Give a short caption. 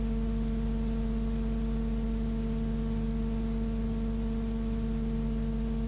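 Steady electrical hum made of several fixed tones over a faint hiss, with no street or tram sounds.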